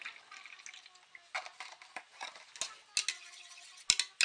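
Almond milk pouring from a carton into a plastic tumbler, then a metal straw stirring the drink, clinking and tapping against the cup. The sharpest clinks come near the end.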